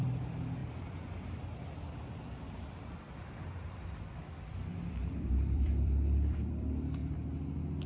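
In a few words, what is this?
car engine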